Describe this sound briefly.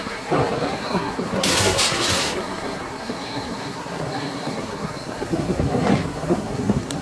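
Thunderstorm.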